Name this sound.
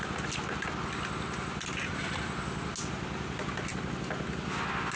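egg beating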